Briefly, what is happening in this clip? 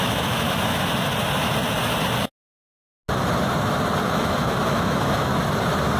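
River cascade: white water pouring over a low rocky ledge into a pool, a constant, loud rushing.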